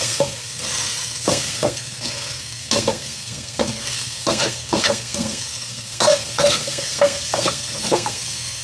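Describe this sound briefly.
Rice and egg frying in a wok over a gas flame: a steady sizzle, with a metal spatula scraping and knocking against the wok.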